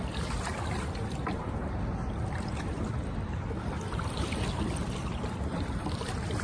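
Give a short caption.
Legs in hip waders pushing through a flowing creek: a steady rush and slosh of water.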